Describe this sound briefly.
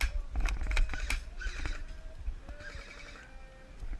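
Heavy rumble of wind and handling on a body-worn camera while an airsoft player moves.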